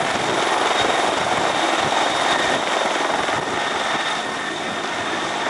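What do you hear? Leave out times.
Rescue helicopter lifting off and climbing away overhead.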